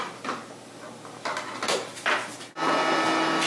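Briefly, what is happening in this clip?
Battery-powered toy vacuum cleaner running with a steady electric hum.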